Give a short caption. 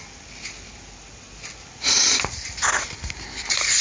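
Handling noise.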